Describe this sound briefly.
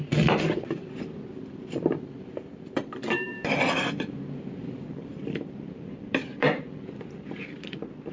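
Large kitchen knife cutting a sweet potato into chunks on a wooden cutting board.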